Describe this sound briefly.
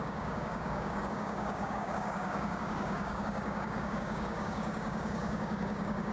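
Several diesel-electric freight locomotives idling with a steady low hum, with cars passing on a highway.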